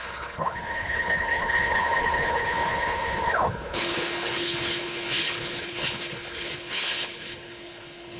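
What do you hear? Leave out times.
CNC mini mill cutting brass with an end mill: loud cutting noise and motor whine.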